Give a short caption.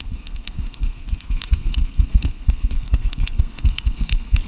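Harness-mounted GoPro Hero3 jolted by each stride of a running giant schnauzer: rapid rhythmic low thumps, with sharp clicks and rattles from the camera and its mount.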